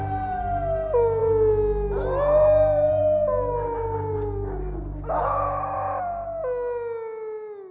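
Dogs howling: several long, overlapping howls, each holding a pitch, then dropping and sliding down, with new howls starting about every two and a half seconds and fading out at the end. A low steady drone sits beneath them.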